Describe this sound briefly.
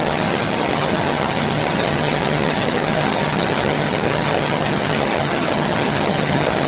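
Heavy tropical rain pouring steadily, a dense even hiss.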